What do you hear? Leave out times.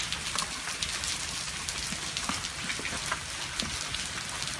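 Steady rain falling, a dense patter of drops with many fine ticks.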